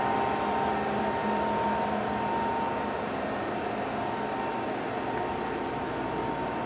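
Steady machine hum with a faint steady whine from a powered-up 1998 Hitachi Seiki HT23J CNC lathe standing at idle, its Parker hydraulic unit running.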